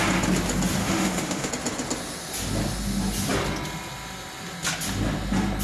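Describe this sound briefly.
Plastic bag packing machine running: a steady hum with a low rumble that comes and goes, and repeated sharp pneumatic hisses and clacks as the machine works through the bags.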